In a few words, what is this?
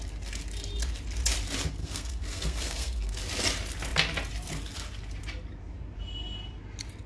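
plastic bag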